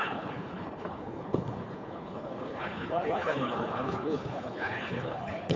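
Outdoor football match: players and spectators shout across the pitch, with a sharp thud of a ball being kicked about one and a half seconds in and another just before the end.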